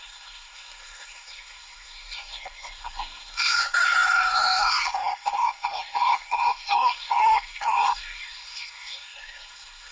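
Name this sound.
chicken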